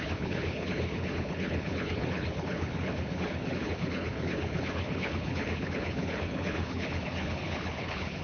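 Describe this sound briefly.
Automatic thread book sewing machine running, a fast, steady mechanical clatter.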